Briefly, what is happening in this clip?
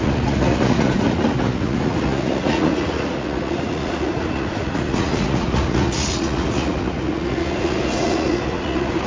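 Double-stack intermodal container cars rolling past at speed: a steady rumble and clatter of steel wheels on the rail, with a steady droning tone underneath and a few sharp clanks.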